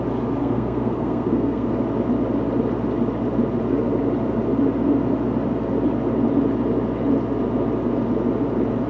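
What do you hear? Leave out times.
Aquarium sponge filter and its air pump running: a steady hum with a constant, even bubbling of water.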